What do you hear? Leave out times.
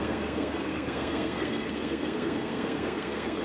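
Diesel railcar train (HSOR-100A) arriving at a station: the diesel engine runs with a steady low hum under the rumble of wheels on the rails.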